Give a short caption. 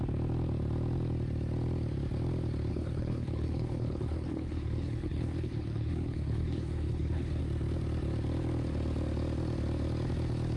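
Suzuki GSX-S1000's inline-four engine through an Arrow Pro Race titanium slip-on silencer.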